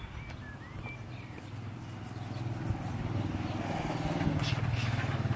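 A motor vehicle's engine, a steady low hum that grows gradually louder through the second half.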